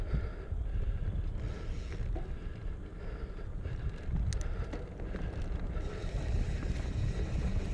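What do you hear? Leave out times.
Riding noise from a mountain bike on a dirt trail, picked up by a chest-mounted action camera: wind buffeting the microphone and tyre rumble, with frequent small rattles and knocks from the bike over bumps.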